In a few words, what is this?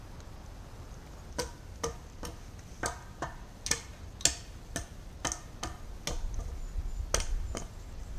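footsteps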